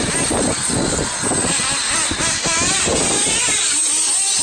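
Radio-controlled off-road buggies running on a dirt track, their small motors buzzing at a high pitch that quickly rises and falls as the throttle is opened and eased through the corners.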